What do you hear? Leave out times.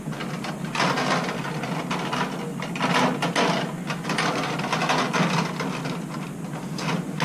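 Hands working inside an open fluorescent light fixture: irregular clicks, rattles and rustling from the wires, connectors and sheet-metal housing, in clusters with short pauses between.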